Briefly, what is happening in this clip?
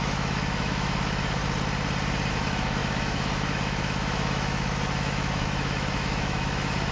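Wood-Mizer LT35 HD portable bandsaw sawmill's engine idling steadily.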